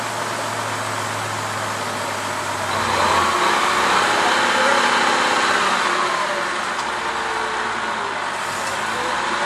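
Heavy truck engine running steadily, then louder and working under load for a few seconds from about two and a half seconds in as the amphibious truck is hauled up the bank by the Scammell wrecker.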